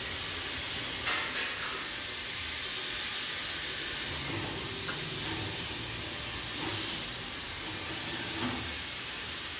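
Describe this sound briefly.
Half-horsepower bench grinder driving a small belt sander attachment, running steadily with a low hum. A few brief knocks and scrapes come through as a workpiece is pressed to the belt.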